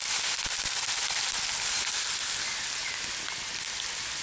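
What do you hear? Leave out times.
Bacon sizzling loudly on a hot stone slab over a wood fire.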